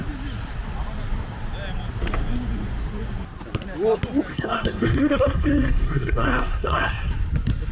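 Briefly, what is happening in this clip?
Footballs being kicked on a grass pitch: sharp thuds of boot on ball at irregular intervals.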